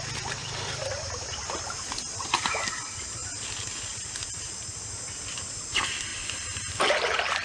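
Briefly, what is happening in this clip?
Stream water trickling.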